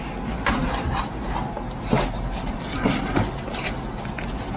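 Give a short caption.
Hands threading short lengths of paracord through the zipper pulls of a nylon pouch: quiet, scattered clicks and rustles of cord, zipper tabs and fabric.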